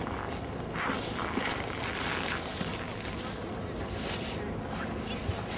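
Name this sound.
footsteps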